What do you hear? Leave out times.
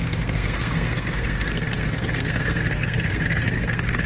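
Performance powerboat engines running.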